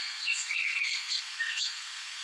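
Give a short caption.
Forest birdsong: several birds chirping and singing in short overlapping calls and trills over a faint steady hiss.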